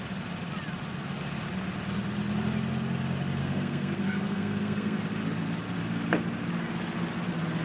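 A steady low engine hum, like a motor idling, running on without a break and shifting slightly in pitch about two and a half seconds in.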